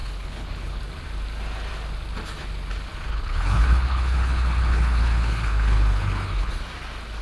鹿寮坑, Luliaokeng, Qionglin Township - at the stream side
At the stream side, Traffic sound, truck, Construction sound, Binaural recordings, Sony PCM D100+ Soundman OKM II
Qionglin Township, 竹26鄉道177號, September 2017